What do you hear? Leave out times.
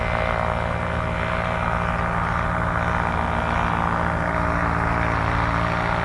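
Paramotor's small engine and propeller running steadily.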